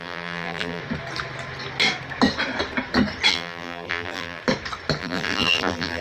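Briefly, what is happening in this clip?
Spaghetti being eaten: forks clinking and scraping on plates, with mouth sounds of slurping and chewing, heard as irregular sharp clicks.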